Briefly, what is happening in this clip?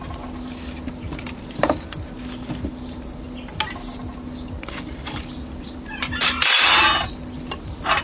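Metal ladle clinking and scraping in a steel cooking pot.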